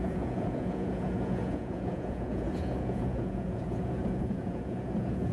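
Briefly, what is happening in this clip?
CPTM Série 2000 electric multiple unit standing at the platform, its electrical equipment giving a loud, steady hum made of several fixed tones.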